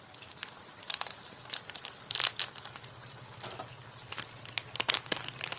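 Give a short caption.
Thick curry sauce simmering in a wok over a gas burner: irregular pops and crackles, with small clusters a few times, over a low steady hum.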